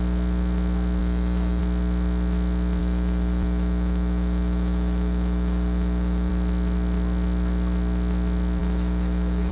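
Loud, steady electrical mains hum with a buzzing stack of overtones, unchanging throughout.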